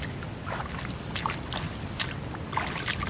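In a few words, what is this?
grass rustling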